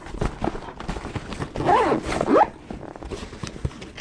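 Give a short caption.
Zippers on a Maxpedition Pygmy Falcon II Cordura backpack pulled along its pockets in several short strokes, with rustling of the pack's fabric as it is handled.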